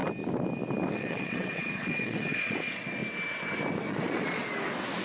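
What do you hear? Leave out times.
Airliners on final approach passing low overhead, one after another, their engines running with a high whine that slides down in pitch as each goes by. In the later part wind buffets the microphone heavily.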